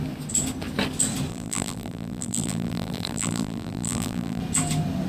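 Light, irregular clicks and taps, about one or two a second, as a cat and a hand shift against a cardboard box, over a low steady hum.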